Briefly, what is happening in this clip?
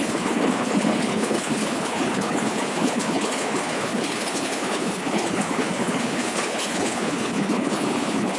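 Bicycles rolling over the steel deck plates of a metal bridge that shakes as it is crossed: a steady, loud rattling clatter.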